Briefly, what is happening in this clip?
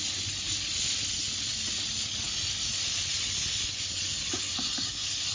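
A steam cleaner's nozzle jetting high-pressure steam with a loud, steady hiss.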